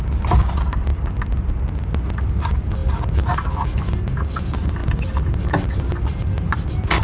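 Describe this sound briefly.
Soldering-iron tip scraping and tapping on a TV mainboard's solder joints, with small clicks and rustles as the board is handled and turned, over a steady low hum.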